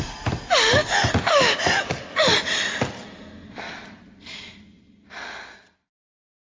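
A girl's frightened gasps and whimpering cries, several short sobs in quick succession, then a few fainter breaths that die away about five and a half seconds in.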